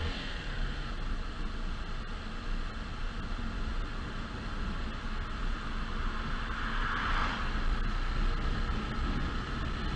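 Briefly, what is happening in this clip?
Motorcycle riding along a road: engine running under a steady rush of wind noise.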